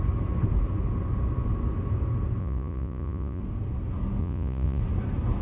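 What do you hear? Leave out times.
A car running at highway speed, heard from inside the cabin: steady tyre and road noise with a low rumble.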